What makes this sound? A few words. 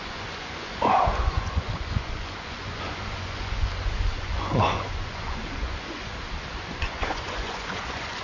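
river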